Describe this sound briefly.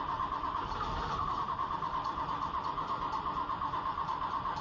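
Cold diesel tractor engine being cranked over by its electric starter, chugging at a steady, even rhythm without catching.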